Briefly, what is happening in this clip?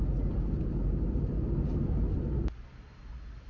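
After a brief silence, the loud, steady rumble and rush of a jet airliner's cabin in flight, heard from a window seat beside the underwing engine.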